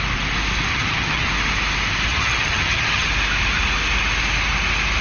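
Steady outdoor background noise: an even hiss over a low rumble, with no distinct calls or knocks.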